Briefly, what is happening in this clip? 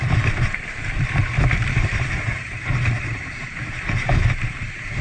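Mountain bike riding over a rough trail: a steady, uneven rumble with frequent knocks and rattles from the bumps.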